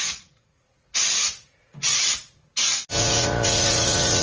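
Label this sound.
spray gun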